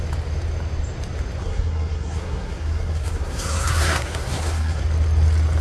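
Nylon tent fabric rustling as it is pulled and shaken out during setup, loudest about three seconds in, over a steady low hum.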